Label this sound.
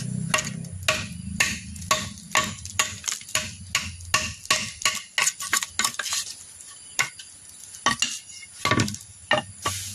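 machete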